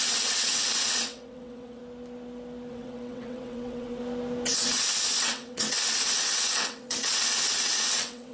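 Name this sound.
welder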